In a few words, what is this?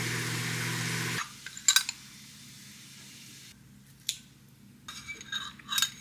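kitchen utensils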